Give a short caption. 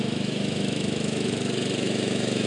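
1983 Bolens G11 lawn tractor's 11 hp Briggs & Stratton engine, modified with raised compression and a different cam, running steadily under load while mowing tall grass.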